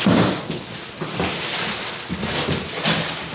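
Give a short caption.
Large cardboard shipping boxes being handled and rummaged through: irregular thumps and knocks with scraping, rustling cardboard in between.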